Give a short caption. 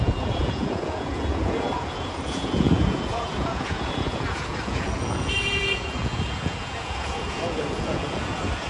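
Busy city street traffic: engines running and the chatter of passers-by.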